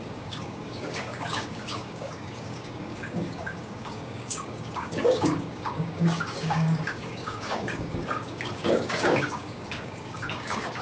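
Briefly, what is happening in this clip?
Water splashing and dripping into a bathtub in irregular bursts as a child's head is washed by hand over the tub's edge.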